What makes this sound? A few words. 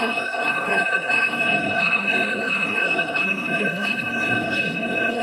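model train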